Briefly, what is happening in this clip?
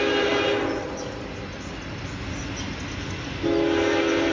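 Multi-chime train horn of an approaching train.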